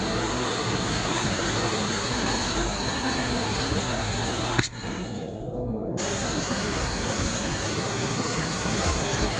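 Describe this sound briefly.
Whitewater rapids rushing loudly around a kayak, heard from a camera on the boat, with wind buffeting the microphone.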